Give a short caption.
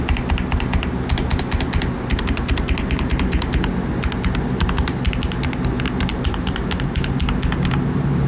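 Rakk Ilis mechanical keyboard with Outemu Red linear switches lubed with Vaseline, typed on fast and without pause: a dense, continuous stream of keystroke clacks.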